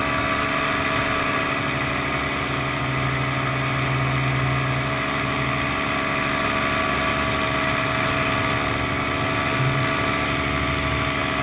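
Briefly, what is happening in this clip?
Paramotor's two-stroke engine and propeller running steadily at cruise throttle in flight, heard close up from the pilot's harness.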